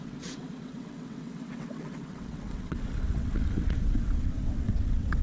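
A low steady hum with rumbling noise on the microphone, which grows louder about two and a half seconds in. A single sharp knock comes shortly after, followed by a few faint clicks.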